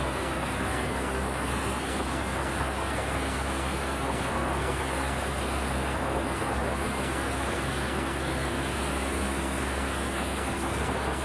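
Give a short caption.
Cessna 172 light aircraft in flight: a steady drone from its piston engine and propeller under a broad rush of wind noise.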